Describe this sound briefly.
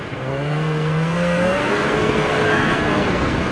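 Engine of the vehicle towing the sofa sled, running continuously and repeatedly revving up and easing off.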